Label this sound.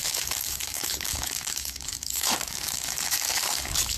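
card pack wrapper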